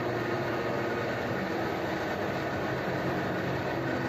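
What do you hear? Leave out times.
Electric blender with a stainless steel jar running at speed, grinding soaked soybeans and water into soy milk.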